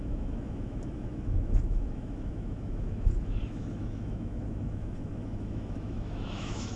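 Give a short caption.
Steady low road and engine rumble heard from inside a moving car, with occasional short thumps.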